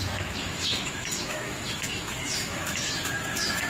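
Belgian shepherd puppies giving faint, short high squeaks that fall in pitch, several times, among light clicks.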